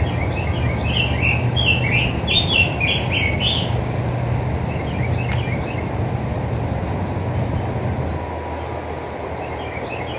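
Songbirds singing in repeated short chirping phrases, clustered in the first few seconds and again near the end. A low steady hum underneath drops away about eight seconds in.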